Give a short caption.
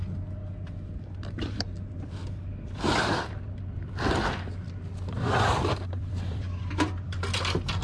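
A plastic cooler being handled: a run of scrapes, rustles and sharp plastic knocks as its lid is worked open and shut.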